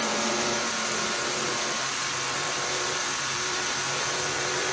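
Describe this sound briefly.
Car engine held at high, steady revs for a long burnout, with a steady hiss over the engine note.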